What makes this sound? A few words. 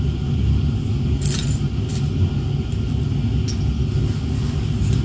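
LEGO bricks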